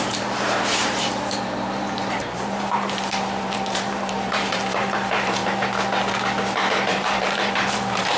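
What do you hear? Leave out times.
A dog chewing and tearing the gift wrapping off a small present: an irregular run of paper crinkles and crackles with sharp clicks, over a steady low hum.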